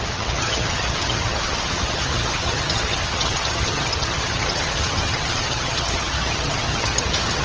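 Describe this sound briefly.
Steady rain: an even hiss with scattered drop ticks.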